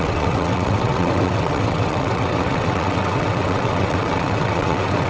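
Fire truck engine idling steadily, an even low hum that does not change in pitch or loudness.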